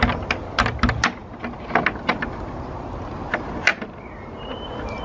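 Irregular clicks and knocks of someone walking while holding a camera, mostly in the first two and a half seconds, with one sharper click about four seconds in. A few faint, short, high chirps follow near the end.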